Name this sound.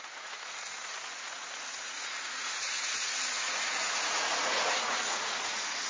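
jet aircraft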